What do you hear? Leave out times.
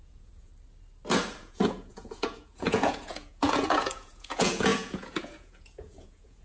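Pink printed metal tin box being handled.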